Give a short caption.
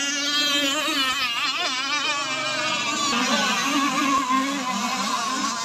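Several radio-controlled racing powerboats' engines whining at high speed, their pitch wavering up and down as they race past and turn.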